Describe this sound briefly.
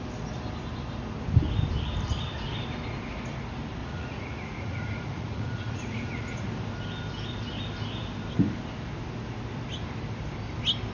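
Songbirds singing in the background.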